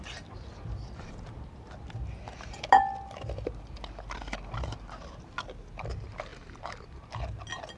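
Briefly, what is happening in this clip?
A Doberman licking and chewing food out of a glass bowl, making many small clicks. Now and then it knocks the glass into a short ringing clink.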